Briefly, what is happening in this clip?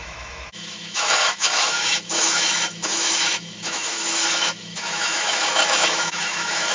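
Wood lathe running with a steady hum while a turning tool cuts the spinning chokecherry, shaping a goblet's stem and foot: loud scraping, hissing cuts that start and stop again and again as shavings come off.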